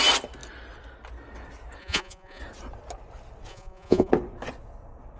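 A few light, scattered knocks and clicks, as of parts being handled, with a short breathy hiss at the very start.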